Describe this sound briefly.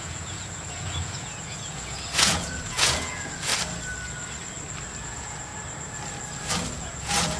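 Plastic bird-scaring streamers strung over a rice paddy, cracking and flapping as the line is jerked by hand.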